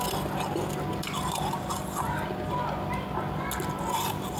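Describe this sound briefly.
Soft freezer frost crunching.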